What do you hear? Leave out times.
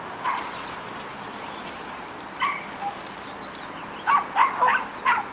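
Canada geese calling.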